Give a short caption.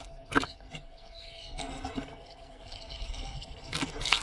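Sea water sloshing and splashing around a camera held at the surface.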